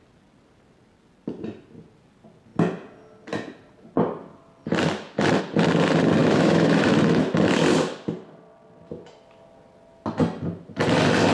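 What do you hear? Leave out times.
Cordless impact driver fastening the nuts of a new mower-deck spindle onto the deck. It runs in several short bursts.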